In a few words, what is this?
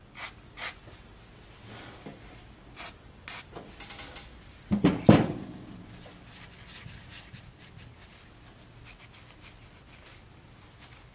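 aerosol spray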